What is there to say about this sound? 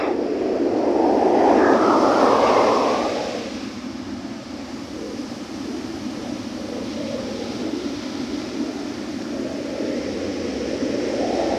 Soundscapes > Nature
Ocean sounds on a windy day in East London,South Africa.